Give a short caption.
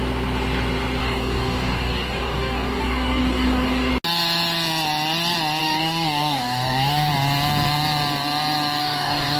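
Bobcat skid-steer loader's diesel engine running steadily.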